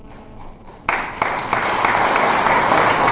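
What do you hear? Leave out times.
Audience applauding.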